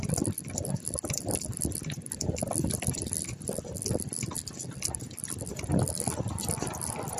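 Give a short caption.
Riding noise of a bike on a rough off-road track: an uneven low rumble that swells and fades, with rattling.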